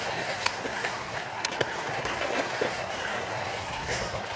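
Water splashing and churning as swimmers kick and stroke through a pool, with sharp slaps of hands and feet on the surface now and then.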